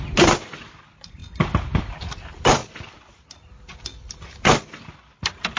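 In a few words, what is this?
revolver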